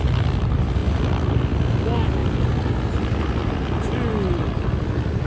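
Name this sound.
helicopter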